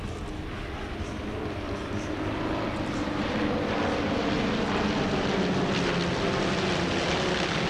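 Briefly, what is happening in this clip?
A formation of small single-engine propeller planes flying past, their engines droning together.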